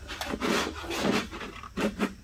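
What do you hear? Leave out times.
Handling noises: a stiff black plastic panel rubbed and pressed into place against a center console, a string of short scrapes and knocks.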